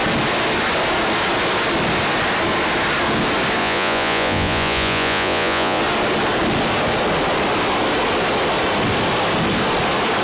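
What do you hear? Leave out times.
Ground-level fireworks crackling and bursting without a break, so dense and loud that the recording overloads into a constant wall of noise.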